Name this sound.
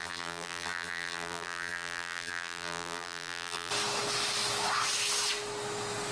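vacuum cleaner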